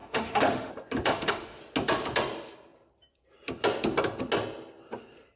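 Metal clicks and clanks of a John Deere 112 garden tractor's belt idler arm and pulley being handled and worked loose, in two bursts with a short pause about three seconds in.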